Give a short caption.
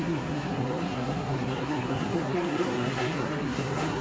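New York City Subway 4 train running at speed through a tunnel, heard from inside the car as a steady, loud rumble of wheels on rail and running gear.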